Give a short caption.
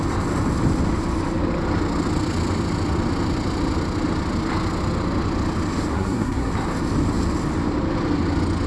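Heavy construction machinery at a stone-column rig running with a steady engine drone and a held hum.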